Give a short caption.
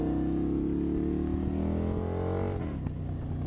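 Cruiser motorcycle engine pulling hard.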